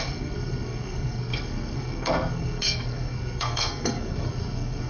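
Steel wrenches clinking on a table saw's arbor nut and on the saw table as the nut holding a dado blade is snugged down: a handful of sharp metallic clinks at irregular intervals, over a steady low hum.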